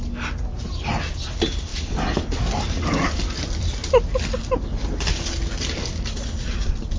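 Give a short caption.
Podencos play-fighting: paws scuffling and scrabbling on concrete and a dog bed.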